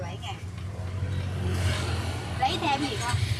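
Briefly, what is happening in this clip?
Busy street traffic.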